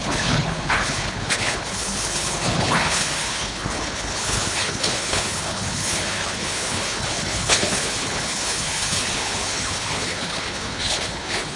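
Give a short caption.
Steel filing-cabinet frame and sheet-steel panels clanking and rattling as they are handled and fitted together, with scattered sharp metal knocks.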